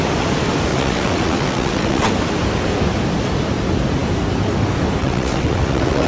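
Partnach river rushing through a narrow rock gorge as a steady, even noise of white water.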